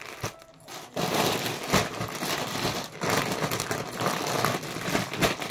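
Clear plastic packaging bag crinkling continuously as it is handled, starting about half a second in.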